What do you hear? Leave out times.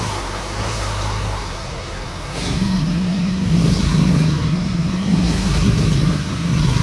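Porsche 991 GT2 RS's twin-turbo flat-six running at idle through its exhaust, the note rising and falling slightly.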